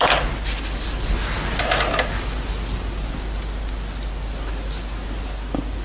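A small metal modelling tool set down on the work table with one sharp click, then a quick run of light clicks and taps about one and a half seconds in as the paste frill is handled. A faint tick near the end.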